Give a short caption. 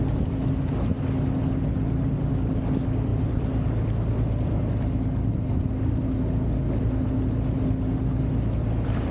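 Motorboat engine running steadily under way, over the rush of water from the wake.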